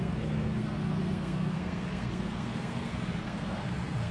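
Steady city street noise: the low, even rumble of passing traffic on a busy road.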